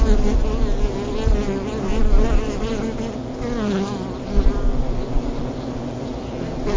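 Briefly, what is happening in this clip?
Honeybees buzzing in flight around their hives: a steady, wavering hum of many bees.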